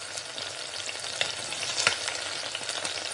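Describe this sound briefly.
Small whole potatoes frying in hot oil in a pan: a steady sizzle full of fine crackles, with scattered clicks and scrapes as they are stirred.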